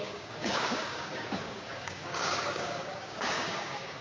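Pickleball paddles striking a perforated plastic pickleball and the ball bouncing on the court: several sharp pocks at uneven intervals.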